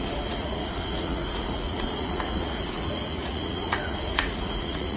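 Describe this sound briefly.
Steady chorus of insects, a high, finely pulsing trill that never lets up, with a few faint short ticks scattered through it.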